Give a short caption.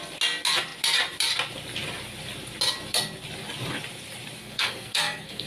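A spatula scrapes and clanks against a metal wok as chicken pieces are stirred, over a steady sizzle of the chicken frying.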